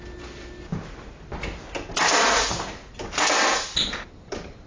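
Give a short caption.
Pneumatic brad nailer firing nails into wooden door trim.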